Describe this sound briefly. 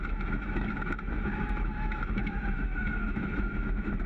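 Dirt-track race car's engine heard from inside the cockpit, running hard and loud, its pitch rising and falling repeatedly as the throttle opens and lifts around the oval.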